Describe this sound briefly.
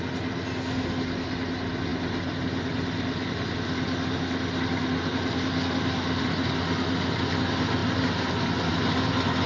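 Yanmar rice combine harvester running while cutting rice, a steady engine and machinery noise that grows slowly louder as the machine comes closer.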